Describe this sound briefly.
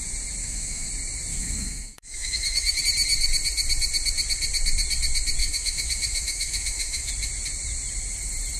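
Insects chirping in a steady, high-pitched chorus.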